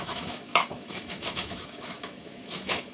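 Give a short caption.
Kitchen knife chopping a red onion into small dice on a wooden cutting board: quick runs of sharp taps of the blade on the board, with short pauses between runs.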